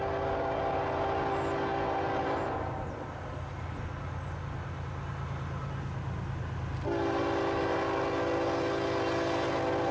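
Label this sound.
train horn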